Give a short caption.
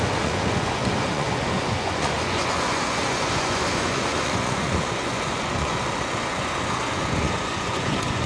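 Husqvarna Svartpilen 401's single-cylinder engine running with a steady knocky sound. The noise sounds like an engine out of oil but comes from how this engine is designed and tuned.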